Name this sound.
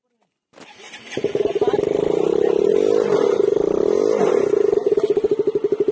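motorcycle engine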